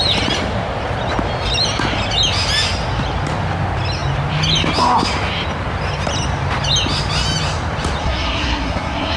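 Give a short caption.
Several birds chirping over a steady outdoor hum, broken by sharp pops of a tennis ball struck by racquets and bouncing on the court during a rally.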